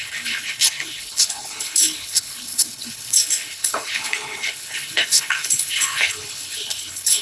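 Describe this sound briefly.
Dough rings deep-frying in hot oil in a pan: the oil sizzles with irregular sharp crackles and pops.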